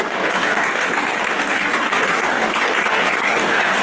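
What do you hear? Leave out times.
A large theatre audience applauding, with dense, steady clapping.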